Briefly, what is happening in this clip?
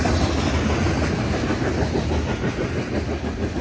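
Freight train of covered hopper cars rolling past, steel wheels running on the rails.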